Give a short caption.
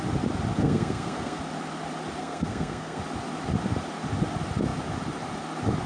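Irregular low rumbling gusts over a faint steady hum, like air buffeting the microphone.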